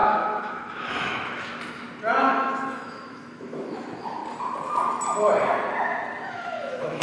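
A person's voice speaking to a dog in short phrases, then one sharp crack near the end that rings briefly in the large hall.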